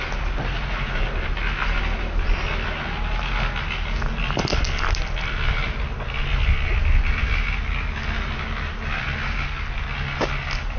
Mostecká, Mariánské Radčice, Tschechien - village walk
strolling around in Mariánské Radčice village (Sony PCM D50, Primo EM172)